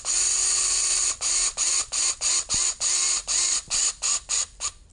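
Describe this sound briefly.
Cordless electric driver driving a screw into an RC crawler's plastic chassis.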